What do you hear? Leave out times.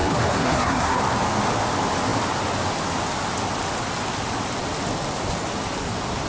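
Steady outdoor street ambience at night.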